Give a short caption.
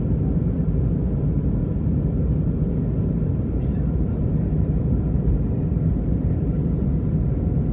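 Cabin noise of an Airbus A320 on its takeoff roll, heard from a window seat: the loud, steady rumble of the jet engines at takeoff power.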